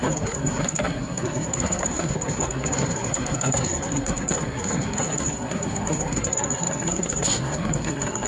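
A motor vehicle's engine running steadily, a low rumble.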